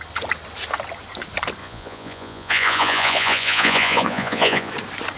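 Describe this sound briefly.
Shallow water in a tub splashing and sloshing as a small dachshund wades and paws at it, with a garden hose trickling into the water.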